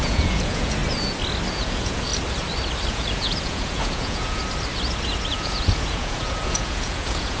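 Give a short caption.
Open-pasture ambience: steady wind rumbling on the microphone, with faint bird chirps now and then.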